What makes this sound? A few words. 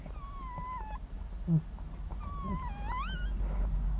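puppy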